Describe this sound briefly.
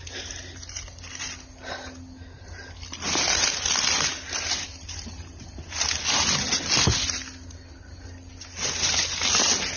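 Dry leaf litter rustling and crunching in several bursts as it is stepped on and pushed about by hand.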